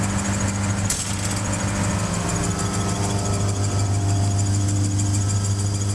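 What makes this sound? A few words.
car engine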